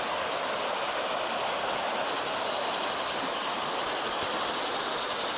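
River water rushing over shallow rapids: a steady, even hiss of flowing water.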